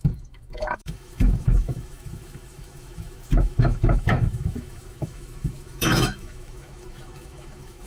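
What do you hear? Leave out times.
Kitchen tap running into a stainless steel sink.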